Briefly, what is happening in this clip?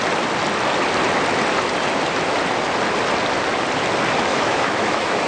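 Shallow river rapids rushing over rocks, a steady rush of water heard right at the water's surface.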